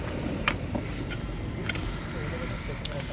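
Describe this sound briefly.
A few short, sharp clicks over a low steady background.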